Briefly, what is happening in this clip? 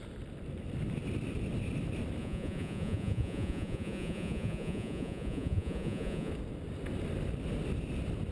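Wind rushing over a helmet-mounted action camera's microphone and the tyres and frame of a 2010 Cove Shocker mountain bike rumbling and rattling over loose gravel on a fast descent.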